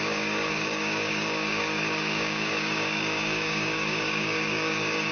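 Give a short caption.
Dyson V7 cordless stick vacuum running steadily on low power, its motor giving a steady high-pitched whine, with the Motorhead's brush roll spinning in a nozzle sealed onto an airflow test box.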